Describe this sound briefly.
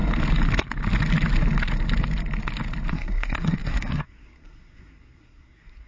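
Dirt bike engine and wind noise picked up by a rider-mounted camera while riding a rough trail, loud and dense with two brief dips.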